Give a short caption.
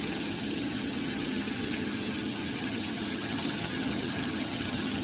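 Salmon fillets sizzling in oil in a cast-iron skillet, a steady frying hiss.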